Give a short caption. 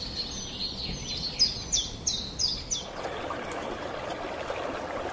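Birds calling.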